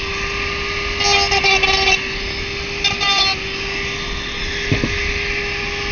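Handheld rotary tool running with a steady high whine while sanding the inside of a plastic Iron Man helmet shell. The bit bites into the material briefly twice, about one and a half and three seconds in, adding a harsher, higher grinding. A short knock comes near the end.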